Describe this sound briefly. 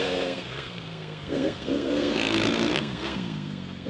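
Motocross bike engine revving hard under throttle, its pitch climbing repeatedly through the gears and falling away when the throttle is shut, with wind and dirt hiss, heard close up from the rider's helmet.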